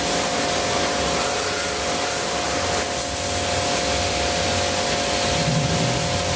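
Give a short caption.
Inc-co 1500-watt electric pressure washer running with its spray gun open: a loud, steady hiss of the water jet over a steady motor tone.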